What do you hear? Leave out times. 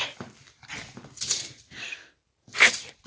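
A Chihuahua making a string of short, quick play noises as it wrestles with a toy.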